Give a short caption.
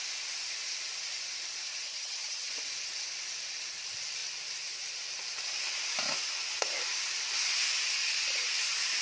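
Garlic, chili and aromatics sizzling in oil in a steel wok, with scattered clicks and scrapes of a metal spoon stirring against the wok.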